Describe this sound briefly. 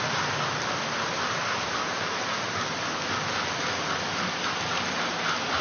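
Model trains running around a layout: a steady rushing of wheels and motors on the metal track.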